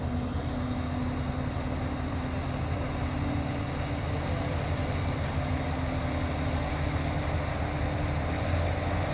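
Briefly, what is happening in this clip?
Krone Big X 650 self-propelled forage harvester chopping maize, with a tractor and trailer running alongside it.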